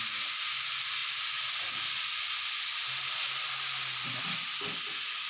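Chopped golden apple snail meat frying in hot oil in an aluminium wok: a steady sizzle.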